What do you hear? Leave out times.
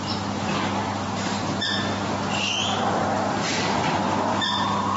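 Small cage birds in an aviary giving about six short, sharp chirps and squawks, scattered at uneven intervals, over a faint steady hum.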